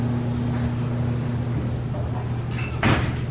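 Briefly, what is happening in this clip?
Elevator doors sliding shut.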